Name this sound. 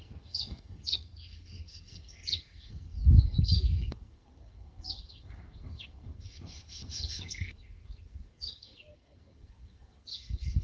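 bird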